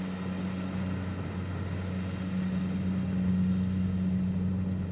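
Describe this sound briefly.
Kubota DC-70 Plus rice combine harvesters running under load while harvesting: a steady diesel engine drone with the machinery's mechanical noise, rising and falling a little.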